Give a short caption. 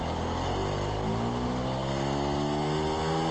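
Motorcycle engine running under way, heard from the bike itself.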